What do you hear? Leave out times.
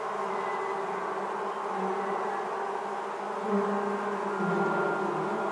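Many honeybees buzzing together in a swarm: a steady, dense drone, with a few higher held tones coming and going over it.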